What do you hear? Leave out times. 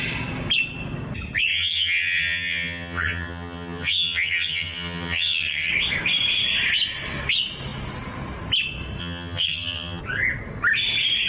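Red-whiskered bulbul singing in a cage.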